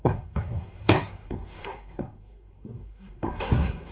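Kitchen clatter: separate knocks and clinks of dishes and utensils being handled, growing into a busier clatter about three and a half seconds in.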